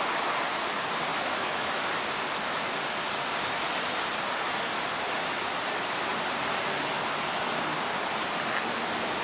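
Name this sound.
ambient noise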